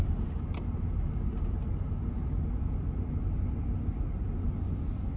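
Steady low road rumble of a moving car, heard from inside the cabin, with one faint click about half a second in.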